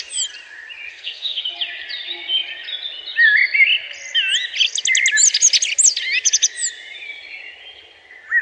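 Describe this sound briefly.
A songbird singing.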